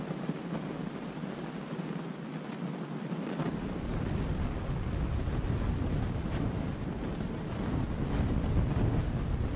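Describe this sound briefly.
Wind buffeting the microphone.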